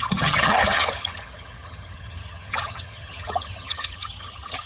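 Shallow river water splashing and trickling as hands and a barbel are lifted through a submerged mesh keep net; loudest in the first second, then a few short, fainter splashes.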